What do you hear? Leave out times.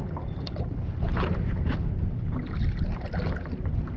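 Wind rumbling on the microphone over water lapping and splashing lightly, as a small fish is lowered by hand into the water beside a paddleboard.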